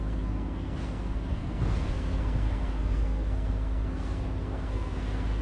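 Jeanneau 57's Volkswagen 140 hp marine diesel running steadily with the yacht under way, a constant hum, with wind on the microphone and water rushing past the hull.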